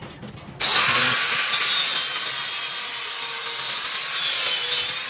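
A few faint clicks, then about a second and a half in an angle grinder's thin cutting disc bites into an old spark plug's steel body clamped in a vise. The cut is a loud, steady hissing grind with a faint motor whine underneath.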